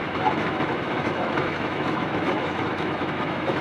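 Pot of water at a full boil on the stove with eggs hard-boiling in it: a steady bubbling noise with a few faint ticks.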